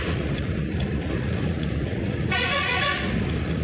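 Steady running noise of a bus engine and road, heard from inside the moving bus. About two seconds in, a vehicle horn sounds once for under a second.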